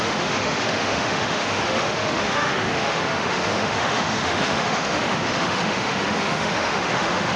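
Steady wind rush buffeting a phone microphone on a moving motorcycle, an even roar that masks the engine and other sounds.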